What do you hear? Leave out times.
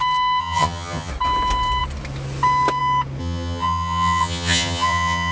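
Getting into a car: keys jangling and knocks from handling the door and seat.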